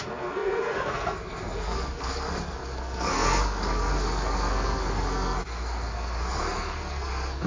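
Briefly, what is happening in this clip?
A lorry cab door shuts with a bang.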